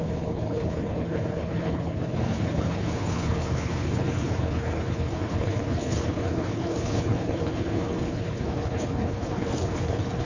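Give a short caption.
Volvo Wrightbus Gemini double-decker bus under way, heard from inside on the upper deck.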